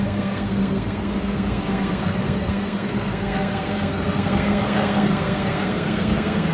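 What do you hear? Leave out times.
Quanum Venture quadcopter's brushless motors and propellers buzzing steadily in hover, the pitch wavering slightly with throttle corrections.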